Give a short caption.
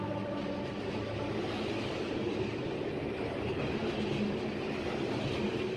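A double-stack container freight train rolling past, wheels running on the rails.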